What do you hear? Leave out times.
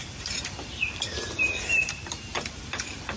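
Spoons and chopsticks clicking against ceramic bowls while people eat: irregular sharp clicks.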